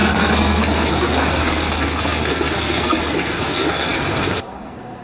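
A thin fountain jet splashing steadily into the water of a stone basin. The splashing cuts off suddenly a little before the end, leaving quieter street background.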